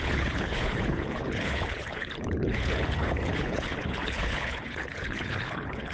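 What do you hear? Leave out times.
Churning whitewater close against an action camera's microphone: a loud, even rush with a heavy low rumble.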